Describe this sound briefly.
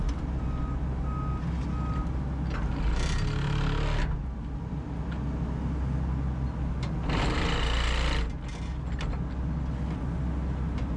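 Excavator's diesel engine running steadily, heard from inside the cab.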